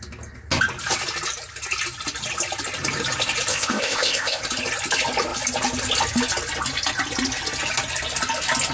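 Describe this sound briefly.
Water gushing into a plastic storage tank from its inlet, switched on and off by a float-switch-controlled solenoid valve.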